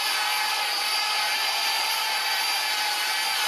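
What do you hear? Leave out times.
Parrot Bebop 2 quadcopter's motors and propellers whining steadily in flight, a layered high hum whose pitch wavers a little as the drone adjusts its speed.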